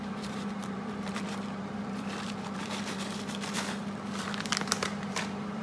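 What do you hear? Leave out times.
Plastic bag of shredded cheese crinkling as it is shaken out over a baking dish, in short irregular bursts.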